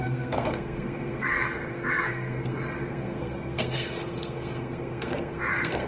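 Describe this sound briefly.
Metal utensils and dishes clinking and knocking in a scattered series of sharp clicks.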